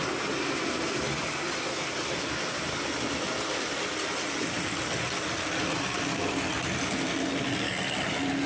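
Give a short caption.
Märklin model train with its V160 diesel locomotive running on the track.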